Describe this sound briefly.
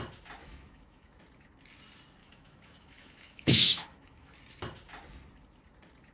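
Cats scuffling on a wooden tabletop: paws knocking and scraping on the wood.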